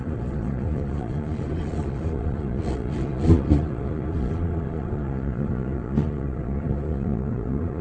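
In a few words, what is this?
city traffic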